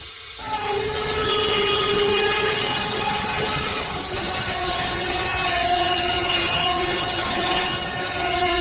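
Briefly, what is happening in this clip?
Angle grinder running with a thin disc cutting through the wall of a plastic jerrycan: a steady motor whine over a cutting hiss, its pitch sagging a little as the disc bites.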